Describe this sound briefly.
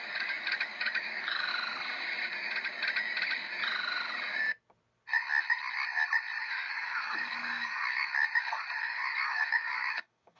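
Built-in nature-sound recordings from a Timex T3075 clock radio, played through its small speaker and switched by button presses.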